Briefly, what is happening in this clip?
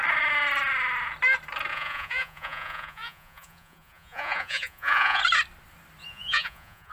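Magellanic penguins braying: about six bouts of loud honking calls, each a run of short notes building into longer drawn-out ones.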